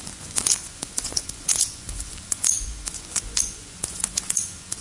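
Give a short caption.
A small metal pendant on a thin cord being handled and fiddled with close to the microphone, making irregular light clicks and ticks.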